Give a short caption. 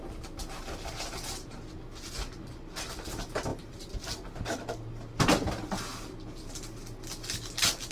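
Cardboard trading-card box and foil packs of Panini Select basketball being handled and opened: scattered crinkling and sharp snaps of packaging.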